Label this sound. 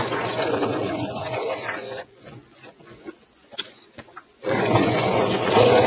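sewing machine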